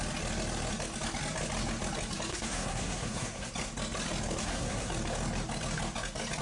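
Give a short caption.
Large V8 motorcycle engine running loudly and steadily, with a fast, even pulsing.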